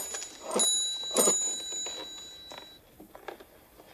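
A small bell struck three times in quick succession, the second and third strokes close together, its high ringing note fading away over a second or two.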